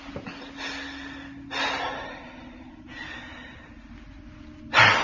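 A man breathing heavily through his nose and mouth, with a breathy exhale about one and a half seconds in and a sharper, louder huff near the end, over a faint steady hum.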